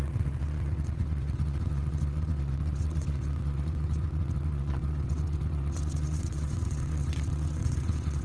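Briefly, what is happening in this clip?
2006 Ski-Doo GSX 600 snowmobile's two-stroke engine.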